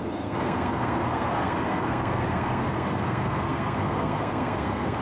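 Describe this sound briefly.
A London Underground 1992 Stock Central Line train at the platform.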